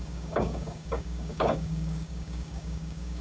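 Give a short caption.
Small objects handled on a workbench.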